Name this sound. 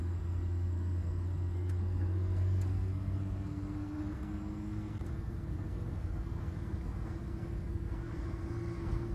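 car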